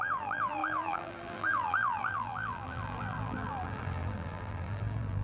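Emergency-vehicle siren in a fast yelp, each cry falling in pitch, about three a second, fading out about three and a half seconds in. A low vehicle engine rumble builds beneath it in the second half.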